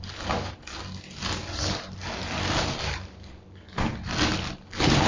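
Plastic packaging bag rustling and crinkling as it is handled and pulled open, in several irregular bursts, the loudest near the end.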